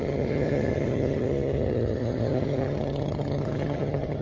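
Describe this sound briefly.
Vespa PK scooter's two-stroke single-cylinder engine running under way, heard close up with wind on the microphone. Its pitch holds steady between several sudden steps as it changes gear.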